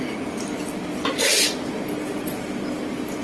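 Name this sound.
sneeze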